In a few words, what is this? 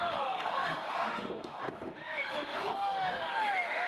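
voices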